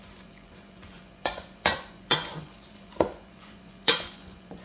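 Ground pork siomai filling being mixed by hand in a stainless steel bowl: quiet stirring, then about six sharp slaps of the mixture against the bowl, each with a brief metallic ring, starting about one and a half seconds in.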